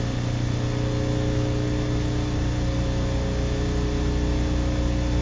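Steady electrical hum with a layer of hiss, unchanging throughout.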